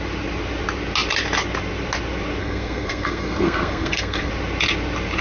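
Irregular small plastic clicks and taps, about ten of them, from a battery-powered LED puck light being handled as AAA batteries are seated in it and its battery cover is fitted back on.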